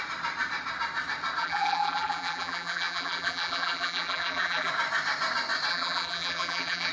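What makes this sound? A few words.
model train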